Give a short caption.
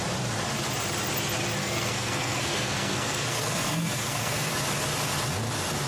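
Lamborghini Gallardo V10 engines.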